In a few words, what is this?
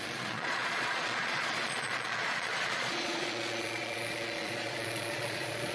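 vacuum cleaner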